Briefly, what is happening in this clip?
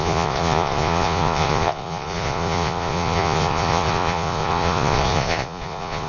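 Wind rushing over the microphone of an action camera on a racing bicycle moving at speed in a pack: a loud, steady rush of noise that drops briefly a few times.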